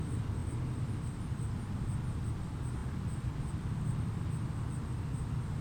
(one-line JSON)
{"title": "Mallory Ave, Milwaukee, WI - Summer day on porch in Milwaukee", "date": "2010-08-21 15:55:00", "description": "On our front porch on a summer day. Rode M3 pair -> Behringer Xenix 802 -> Olympus LS-10.", "latitude": "42.95", "longitude": "-87.94", "altitude": "232", "timezone": "America/Chicago"}